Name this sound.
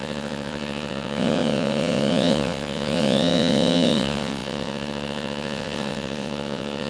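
motorcycle engine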